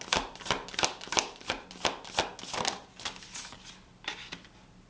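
A deck of tarot cards being shuffled in the hands, a sharp card slap about three times a second. The shuffling stops about three and a half seconds in, and a few softer card sounds follow.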